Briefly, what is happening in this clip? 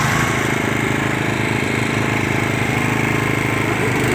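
Toro walk-behind greens reel mower's small petrol engine running steadily.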